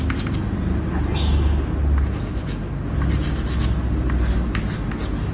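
Soft pastel stick scratching and rubbing across pastel paper in short, irregular strokes, over a low steady hum.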